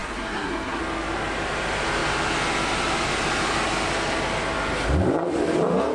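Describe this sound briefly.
Ford Mustang engine running at low revs as the car rolls past.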